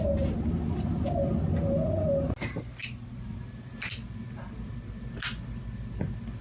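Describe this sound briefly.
A few sharp clicks over a low room hum.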